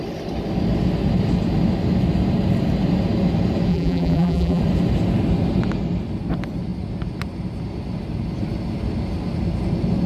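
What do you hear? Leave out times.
Steady cabin noise of a jet airliner taxiing with its engines at idle, a low rumble and hum.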